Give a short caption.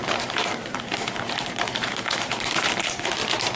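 Clear plastic zip-top bag of soft plastic fishing worms crinkling irregularly as it is handled and pressed shut along its top.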